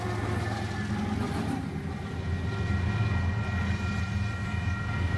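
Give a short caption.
Freight cars of a passing freight train rolling by on the rails: a steady low rumble with clicks of wheels over rail joints.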